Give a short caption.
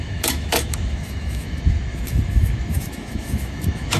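Hard plastic clicks and snaps of a toy launcher and its plastic spinning disc being handled and fitted together.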